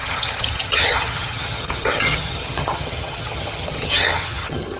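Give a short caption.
Kala jamun balls frying in ghee in a metal kadai with a low steady sizzle, while a metal spoon clinks and scrapes against the pan in short strokes, again and again, as the balls are turned.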